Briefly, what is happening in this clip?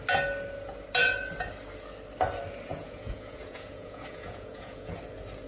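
Wooden spoon stirring rendang spice paste and leaves in a stainless steel Saladmaster pot: irregular knocks and scrapes against the pot, some ringing briefly, over a faint sizzle of the paste frying in a little oil.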